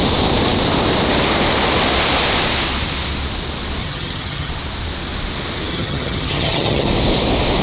Taitung County, Taiwan - Thunder and waves
Thunder and waves, Sound of the waves
8 September, 14:18